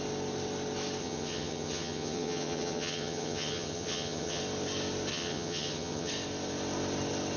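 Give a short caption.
Hammer mill grinder running under power, its electric motor and blower humming steadily under a high rushing hiss. Grain fed into the hopper rattles and crackles as it is smashed, in bursts of sharp clicks several times.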